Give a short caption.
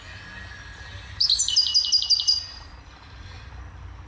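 European goldfinch singing.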